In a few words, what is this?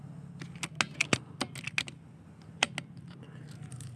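rifle handling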